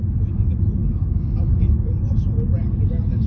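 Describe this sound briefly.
Steady low rumble of road and engine noise inside a moving taxi's cabin.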